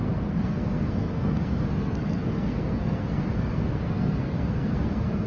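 Steady low rumble of outdoor background noise, with a few faint ticks about one and a half seconds in.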